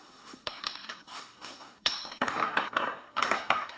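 Glass spice jars with bamboo lids clinking and knocking as they are pulled from foam packaging and set down on the counter: a quick run of sharp knocks and clinks with rubbing and rustling between them.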